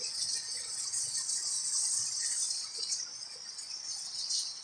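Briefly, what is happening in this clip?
A steady, high-pitched buzzing chorus of insects that swells and fades in waves.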